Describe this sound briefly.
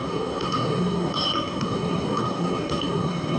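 Metal spoon clinking against the bowl while scooping noodles.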